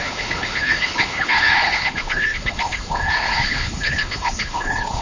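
Birds calling: three short, harsh calls about a second and a half apart, with quick single chirps between them.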